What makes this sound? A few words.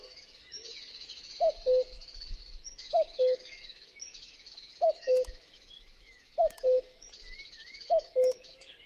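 cuckoo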